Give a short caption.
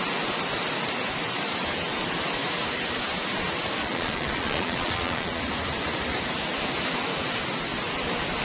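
Heavy rain pouring steadily onto wet brick paving, a dense, even hiss.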